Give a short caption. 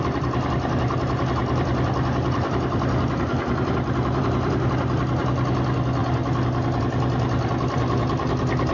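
Engine of a Northwest 80-D cable crane running steadily, with an even hum that holds the same pitch throughout, while the hoist holds a 2-yard drag bucket as a test weight for the hoist clutch and brake.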